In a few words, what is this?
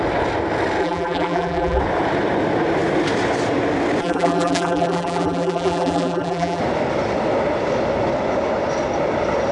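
freight train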